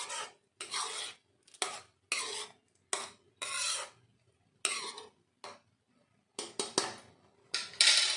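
Metal spoon stirring and scraping a thick tomato-masala paste in a kadai: a dozen or so uneven scraping strokes, the loudest near the end.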